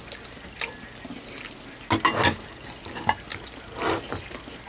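Eating with chopsticks: sharp clicks of wooden chopsticks against a plate and bowl, with chewing mouth noises. The loudest is a quick cluster of clicks about two seconds in.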